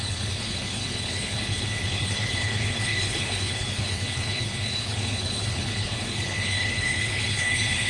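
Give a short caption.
Handheld electric car polisher (buffer) with a foam pad, running steadily on car paint: a constant low hum with a high whine over it.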